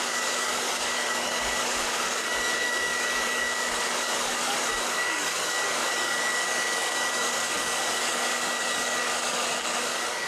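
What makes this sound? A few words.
hair dryer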